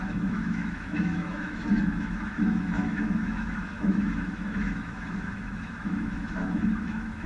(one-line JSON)
{"title": "Fluxus bridge, Vilnius, Lithuania, contact", "date": "2019-10-18 17:40:00", "description": "contact microphones on metalic construction of so-called Fluxus Bridge", "latitude": "54.68", "longitude": "25.30", "altitude": "96", "timezone": "Europe/Vilnius"}